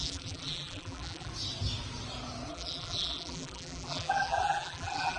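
Background rooster crowing about three and a half seconds in, a pitched call in two parts, over small birds chirping repeatedly at a faint level.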